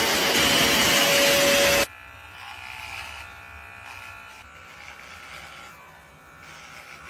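A pet grooming vacuum runs loudly with a steady whine, then cuts off suddenly about one and a half seconds in. After that, a small cordless electric pet trimmer buzzes quietly as it shaves the fur between a dog's paw pads.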